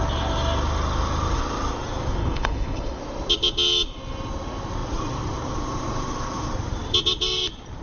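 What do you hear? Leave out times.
Steady low rumble of a motorcycle riding in city traffic, engine and wind noise together.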